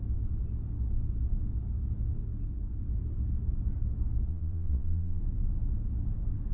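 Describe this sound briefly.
Steady low rumble of a large ferry's engines and machinery, heard inside a passenger cabin.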